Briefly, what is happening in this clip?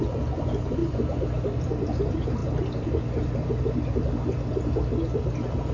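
Aquarium water trickling and bubbling steadily from the tank's filter, a dense quick patter over a faint steady hum.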